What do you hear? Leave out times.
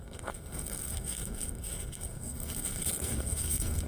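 Knife cutting small mushrooms out of moss and pine-needle litter: faint, irregular rustling and crackling of needles and stems.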